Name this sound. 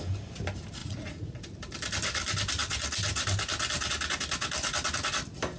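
pencil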